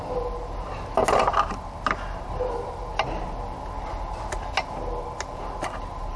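Metal hand tools clinking and clicking against engine parts: a quick cluster of clinks about one and a half seconds in, then single sharp clicks every second or so, over a steady background hum.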